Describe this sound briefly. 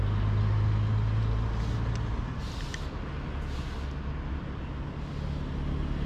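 Low, steady rumble of a motor vehicle engine running, its tone drifting slowly in pitch.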